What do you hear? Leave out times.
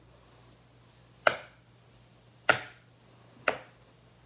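Silicone pop-it fidget toy's bubbles being pressed one at a time with a finger, each giving a short sharp pop.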